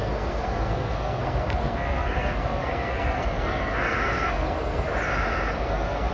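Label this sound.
crow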